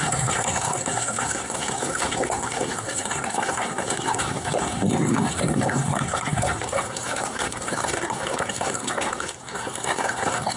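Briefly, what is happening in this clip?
Water trickling and splashing along the hull of a small sailing dinghy under way.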